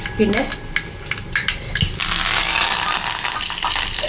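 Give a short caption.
Mustard seeds spluttering and popping in hot oil in a small frying pan, a fast run of sharp crackles, with a steel pan lid clinking.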